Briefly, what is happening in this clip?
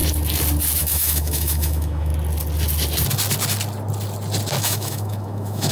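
Light rustling and scattered clicks and taps, as of things being handled, over a low steady hum that shifts pitch a few times.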